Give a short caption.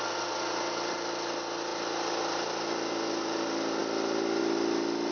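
Car engine running steadily while driving, heard from inside the cabin over road noise.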